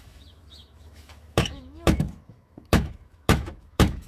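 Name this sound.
hatchet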